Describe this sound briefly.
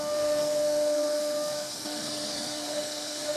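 CNC router spindle running with a steady high whine while its bit carves curved grooves into a wooden panel, over a hiss of wood being cut.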